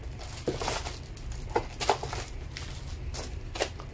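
Clear plastic wrap around a hammer drill crinkling and rustling in short, irregular crackles as hands handle it.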